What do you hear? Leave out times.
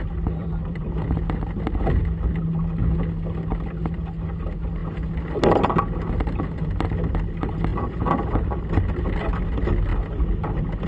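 Outboard motor running with a steady low hum, under a constant rumble of water slapping the boat's hull in a choppy harbor.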